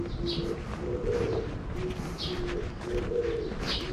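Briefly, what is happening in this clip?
A dove cooing: a steady run of short low notes at two close pitches, repeated over and over.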